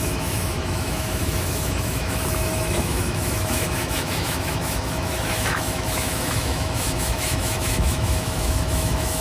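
Scotch-Brite scouring pad scrubbing the primer off a truck's body panel: steady rubbing, with a run of light ticks in the second half.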